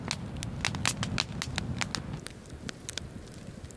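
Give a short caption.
Wood fire crackling.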